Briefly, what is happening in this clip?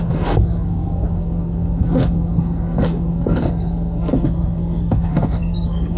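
Handling noises in a car boot: the boot floor panel and trim being lifted, set down and touched, giving scattered knocks, clicks and rubs over a steady low hum.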